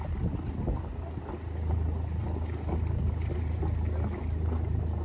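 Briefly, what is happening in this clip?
Boat engine running with water and wind noise while cruising on the river.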